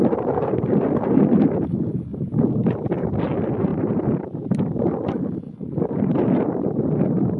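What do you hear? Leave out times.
Wind buffeting the microphone: an uneven, gusting rumble that rises and falls throughout.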